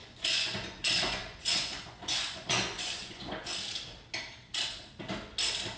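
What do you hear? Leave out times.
Socket ratchet working a bolt loose.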